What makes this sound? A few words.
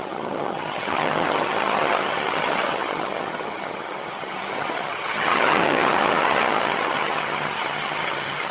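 ocean waves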